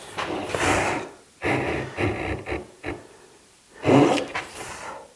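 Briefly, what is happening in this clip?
Handsaw cutting tenon shoulders by hand.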